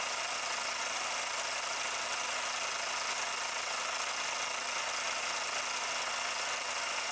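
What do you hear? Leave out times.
Steady machine-like hum and hiss with a few constant whining tones, unchanging throughout.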